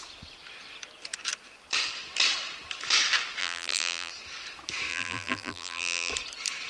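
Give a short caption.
Steel safety carabiners clicking and clinking against each other and a steel cable again and again.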